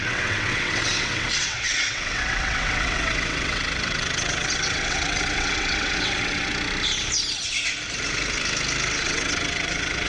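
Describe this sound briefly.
Go-kart motor running at speed, its pitch rising again and again as the kart accelerates out of each corner and dropping briefly into the turns.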